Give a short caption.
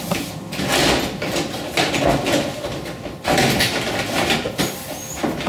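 Vinyl siding panel being pushed and slid into place on the wall: plastic scraping and rattling, with about five sharp knocks as the panel hits and seats against the wall.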